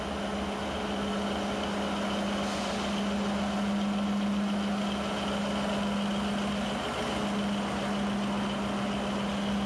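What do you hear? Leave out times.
Passenger coaches rolling slowly past during shunting.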